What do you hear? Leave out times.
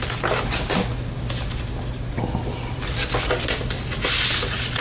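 Paper cards and envelopes being handled: light rustling and small taps.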